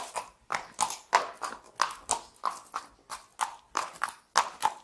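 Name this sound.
horse hooves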